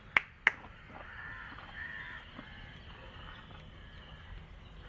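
Three sharp hand claps in quick succession, followed by faint outdoor background sound.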